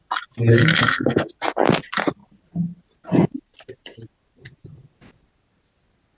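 Headphones and microphone being handled during a swap over a video call: a sharp click about two seconds in, then scattered small clicks and rustles, after a brief spoken "¿Sí?".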